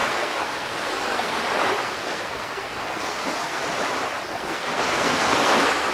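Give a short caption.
Ocean surf washing ashore: a soft, hissing rush of waves that swells and eases a few times.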